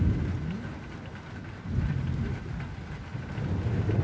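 Thunder rumbling over steady rain. The rumble swells at the start, again about two seconds in, and builds near the end.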